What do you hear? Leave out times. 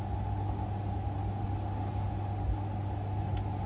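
Steady low rumbling hum of background noise, even throughout.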